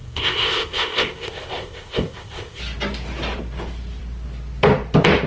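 A half-inch plywood panel scraping and rubbing as it is pushed up into place under built-in plywood cabinets. About five seconds in, several sharp wooden knocks come close together as the panel is seated.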